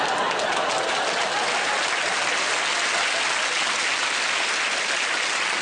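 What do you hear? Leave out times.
Studio audience applauding, a long, steady round of clapping.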